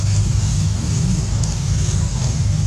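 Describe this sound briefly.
Steady outdoor background noise, a low rumble under a high hiss, with a few faint sharp clicks and short high chirps.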